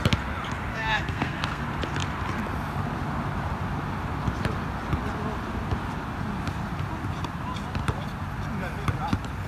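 Outdoor pickup basketball: a basketball bouncing now and then on a hard court, with a few scattered knocks and players' voices faint in the distance, over a steady low background rumble.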